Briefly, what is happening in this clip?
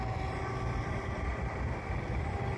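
Farm machinery diesel engine running steadily under load, a low rumble with a steady whine over it.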